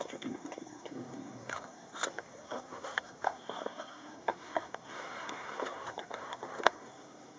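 Handling noise of a handheld camera being moved about: irregular clicks, taps and rustling, with one sharp knock about six and a half seconds in, after which it goes quieter.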